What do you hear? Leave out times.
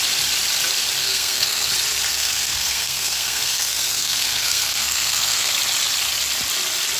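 Buthai (sardines) sizzling steadily as they fry in hot oil in a pan, with a few light knocks and scrapes of a metal spatula turning them.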